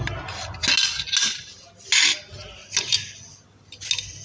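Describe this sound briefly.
Metal parts of a washing machine spinner motor being handled and turned over: a series of sharp clicks and clinks as the housing, rotor and shaft knock together.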